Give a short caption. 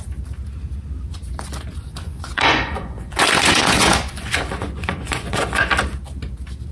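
Tarot deck being shuffled by hand.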